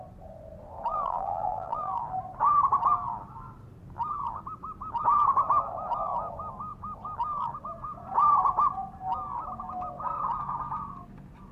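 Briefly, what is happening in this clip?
Zebra dove (perkutut) cooing without a break: phrases of rapid, rippling coo notes.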